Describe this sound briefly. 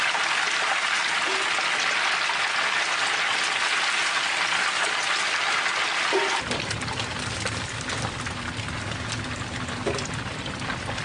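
Flatfish deep-frying in a wide pan of hot oil, the oil sizzling and bubbling with a steady hiss that is louder in the first stretch. A few sharp clicks and knocks of metal tongs against the pan.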